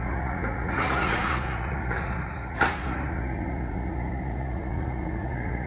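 Mini excavator's diesel engine running steadily as the boom and bucket work, with a burst of hiss about a second in and a single sharp clank about two and a half seconds in, followed by a steady hum over the engine.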